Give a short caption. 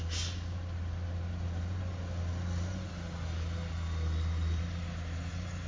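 Komatsu PC210 excavator's diesel engine running steadily with a low drone as it works, loading a dump truck.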